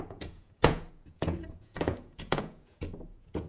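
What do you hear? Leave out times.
End-cutting pincers levering old metal pins out of a wooden cupboard-door frame.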